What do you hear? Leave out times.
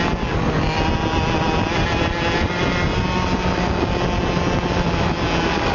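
A 100cc two-stroke TaG kart engine, heard from on board among other karts' engines.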